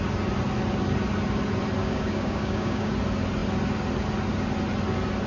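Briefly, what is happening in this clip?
Steady machine hum with an even rushing noise from a running gas-fired rotating bread oven.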